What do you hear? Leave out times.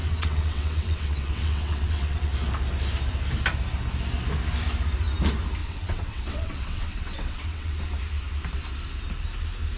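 Passenger train carriage heard from inside: a steady, heavy low rumble with scattered sharp knocks and rattles.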